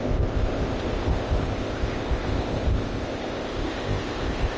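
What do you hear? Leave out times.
Small waves breaking and washing up a sandy beach.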